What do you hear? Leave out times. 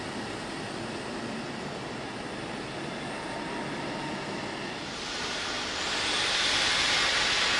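Steam locomotive venting steam.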